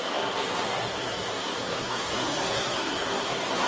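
Twin jet engines of a Boeing 777-200ER at taxi power as the airliner rolls past, a steady rushing noise that swells slightly near the end.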